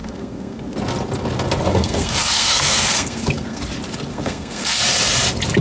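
Water streaming and splattering into a stainless steel sink in three bursts as julienned zucchini is wrung out in a cotton cloth to press out its moisture, with one short knock about two-thirds of the way through.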